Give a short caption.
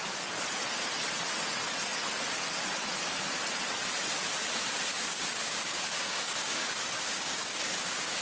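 Waterfall.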